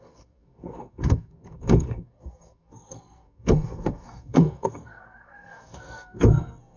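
Manual gear lever of a first-generation Kia Picanto being shifted through the gears, giving a series of separate clunks and clicks as it goes into each gear, about five or six of them.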